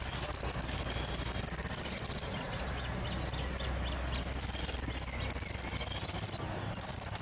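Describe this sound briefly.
Fixed-spool fishing reel ticking rapidly in long runs with short pauses while a hooked fish is played on a bent rod.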